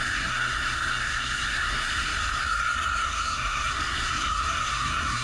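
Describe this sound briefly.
De Havilland Tiger Moth biplane's Gipsy Major four-cylinder engine and propeller running steadily in flight, with wind rush over the wing-mounted microphone.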